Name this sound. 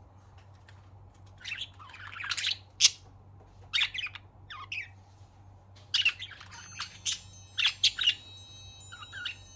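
budgerigar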